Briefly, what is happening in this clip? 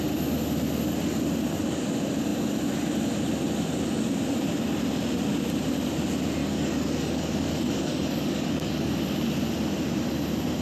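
Narrow-body jet airliner running at idle: a steady engine drone with a high whine.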